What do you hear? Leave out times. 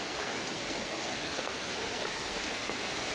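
Steady rush of flowing water.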